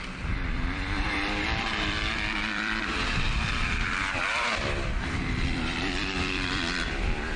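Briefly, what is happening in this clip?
Dirt bike engine revving, its pitch rising and falling several times as it speeds up and eases off.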